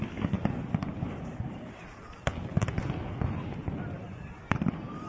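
Aerial fireworks bursting overhead: an irregular run of bangs and crackles, the sharpest bang coming near the end.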